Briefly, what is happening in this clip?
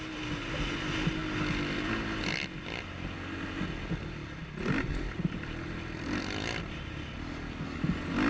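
Motocross race quad's engine revving up and down hard as it is raced around a dirt track, heard from the rider's helmet-mounted camera with wind noise.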